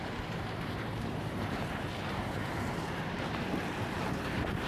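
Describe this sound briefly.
Storm wind and rain making a steady rushing noise, with gusts buffeting the microphone.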